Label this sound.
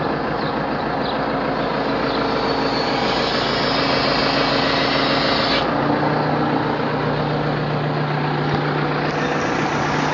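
wheel loader engine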